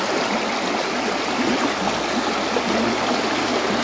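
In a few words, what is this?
stream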